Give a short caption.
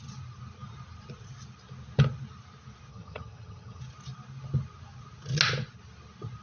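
Kitchen knife cutting a peeled potato on a wooden chopping board.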